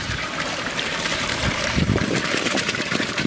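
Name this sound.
pouring liquid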